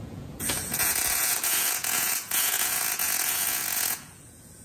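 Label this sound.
welder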